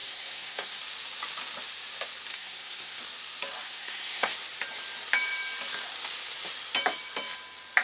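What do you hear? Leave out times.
Garlic and onion sizzling steadily in oil in a frying pan as chopped tomatoes are added and stirred in with a spatula.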